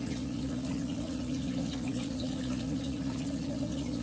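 Reef aquarium's circulating water trickling and splashing steadily, over the steady low hum of the running pumps.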